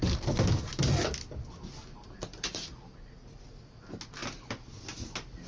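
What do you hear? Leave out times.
Large cardboard box being handled and shifted.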